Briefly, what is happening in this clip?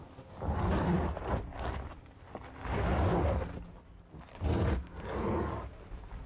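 GMC Hummer EV's tyres grinding and crunching over loose dirt and gravel as the truck crawls off-road, in four rumbling surges, with a faint steady tone in the lulls.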